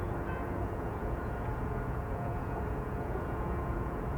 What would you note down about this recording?
Murmur of the city, recorded from high point. Banging noise from industrial areas. Rumeur de la ville, capturé d’un point haut. Bruit d’impacts venant d’un chantier.